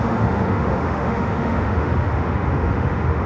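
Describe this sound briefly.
Road traffic.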